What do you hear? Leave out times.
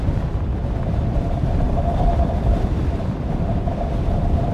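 Strong wind buffeting the camera microphone in a steady low rumble, with a faint steady tone above it.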